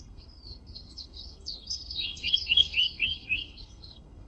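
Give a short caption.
A songbird singing in repeated phrases of quick, high chirping notes, each holding a fast lower trill, with short pauses between phrases.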